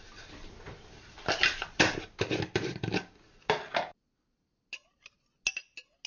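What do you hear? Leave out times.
A utensil stirring a thick chopped-vegetable batter in a stainless steel bowl.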